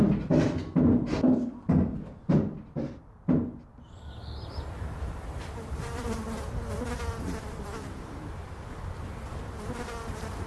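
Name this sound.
footsteps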